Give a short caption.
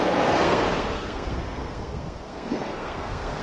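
Waves breaking on a beach.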